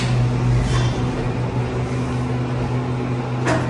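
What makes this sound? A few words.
elevator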